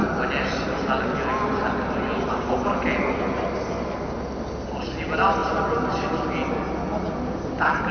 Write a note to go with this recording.
Inside the Catherdral. A man explaining the meaning and history with a microphone. Tourists all over the space.